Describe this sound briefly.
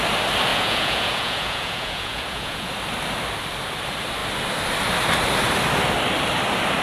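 Small waves breaking and washing up over the sand at the water's edge, a steady rush of surf.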